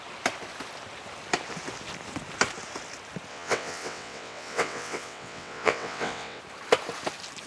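Hydraulic ram pump knocking in a steady rhythm, one sharp clack about every second. Each clack is its waste valve slamming shut as the pump cycles, the sign that it is working.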